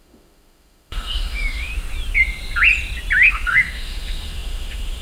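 Field recording of a dark-capped bulbul (Pycnonotus tricolor) singing, starting about a second in: a few short, sharp whistled notes that sweep up and down. Other species call steadily at a higher pitch behind it, over low background noise.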